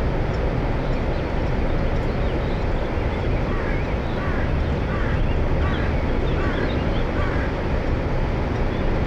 at the edge, mariborski otok, river drava - water flow, dam outlet, distant thunder
(Sony PCM D50, Primo EM172)
Maribor, Slovenia, 10 April 2017, 17:35